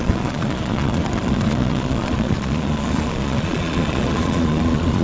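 Steady noise of wind and rain, with the low rumble of a passenger ferry's engines as it moves slowly alongside the quay.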